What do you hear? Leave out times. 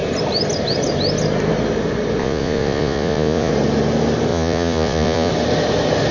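Off-road SUV engine running steadily as the vehicle climbs a gravel forest track towards the listener, growing louder as it approaches.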